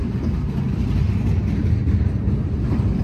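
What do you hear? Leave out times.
Freight train cars rolling past at close range: a steady, loud rumble of wheels on rail, with scattered knocks as wheels cross rail joints.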